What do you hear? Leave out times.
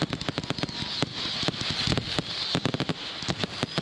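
Aerial fireworks display: a dense, continuous run of bangs and crackling bursts, with a few high whistles that fall in pitch.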